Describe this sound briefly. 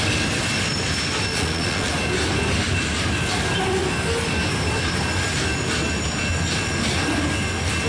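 Freight flatcars loaded with long steel rail rolling past.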